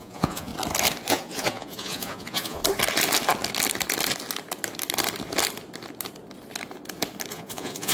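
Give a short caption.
Cardboard blind box being handled and opened, with scattered taps and scrapes.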